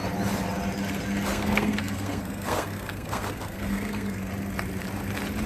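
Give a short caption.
Riding noise from a handlebar camera on a moving bicycle: steady wind rush on the microphone and tyre noise on pavement.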